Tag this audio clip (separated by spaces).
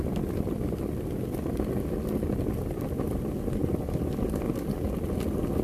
crackling fireplace crackle flame burning sparks fire chimney